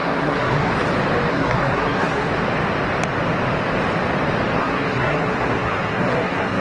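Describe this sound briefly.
Ocean surf making a steady, even roar with no single wave break standing out.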